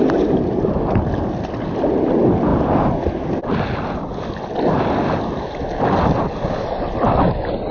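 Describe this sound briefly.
Sea water sloshing and splashing right at the microphone as a surfer paddles a soft-top board into a wave in uneven surges.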